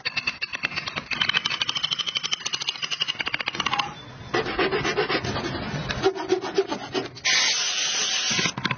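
Hand tools working wood in a run of fast, even scraping strokes, with a saw cutting through wood about halfway through. The sound changes abruptly several times, and a second of steady hiss comes near the end.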